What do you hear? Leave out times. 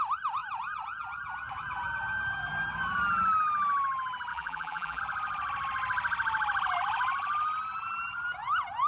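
Several American police car sirens sounding at once, overlapping and switching between a fast yelp and a slow rising-and-falling wail.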